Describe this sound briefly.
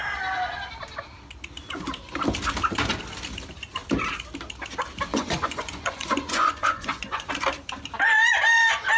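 Chickens clucking and crowing in the barn while a cardboard shipping box is cut and opened, with rustling and scattered clicks.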